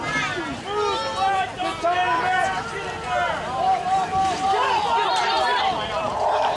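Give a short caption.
A sideline crowd of parents and children shouting and cheering over one another during a play.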